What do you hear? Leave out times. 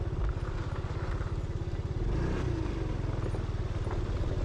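Scooter ridden over rough off-road ground, its motor running continuously while the frame clatters and knocks over the bumps.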